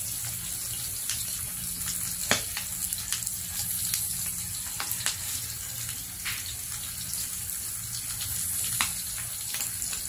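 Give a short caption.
Pork belly and ham slices sizzling in a grill pan: a steady hiss of frying fat, broken by scattered sharp pops of spattering grease.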